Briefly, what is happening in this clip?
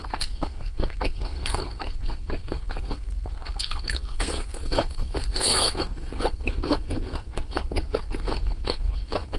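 Crisp breaded fried cutlet bitten and chewed: dense, rapid crunching.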